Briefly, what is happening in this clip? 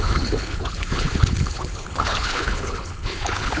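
Flooded river water rushing along the bank, under a steady low rumble on the camera's microphone.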